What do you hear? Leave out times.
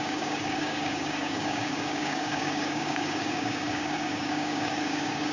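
Aquarium pump humming steadily, with a bubbling water sound.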